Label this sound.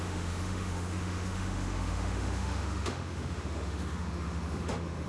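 bulldozer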